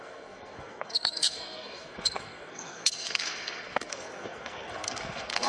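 Hard jai alai pelota bouncing on the court floor: a series of sharp knocks, several in quick succession about half a second in, then single ones spaced out over the following seconds.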